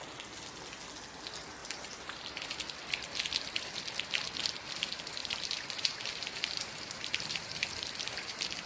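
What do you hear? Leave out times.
Rain falling, many close-set drop hits over a steady hiss.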